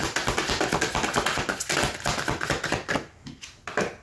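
A deck of tarot cards being shuffled by hand: a rapid patter of card edges clicking against each other, which dies away about three seconds in.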